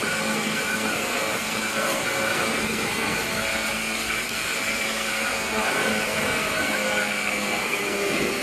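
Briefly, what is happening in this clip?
Tokyu 8500 series electric train running, heard from inside the car: a steady rumble of wheels on rail with a few steady whining tones over it.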